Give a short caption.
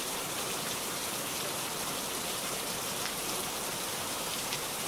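Rain-and-thunder ambience: a steady hiss of falling rain.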